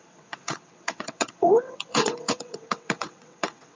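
Computer keyboard being typed on: faint, quick, irregular key clicks as a word is typed out.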